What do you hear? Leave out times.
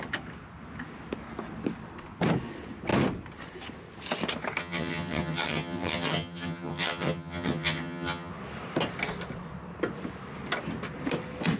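Engine-deck cowling panel of an AS350 B2 Squirrel helicopter being closed and its latches fastened: an irregular series of sharp clicks and knocks.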